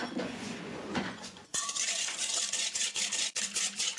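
Wire whisk beating egg yolks, sugar and Vin Santo in a bowl: a quick, steady clicking of the whisk against the bowl, starting a little under two seconds in.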